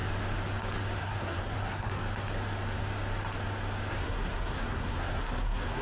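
Scattered single clicks of computer controls being operated, about five in all, over a steady low electrical hum.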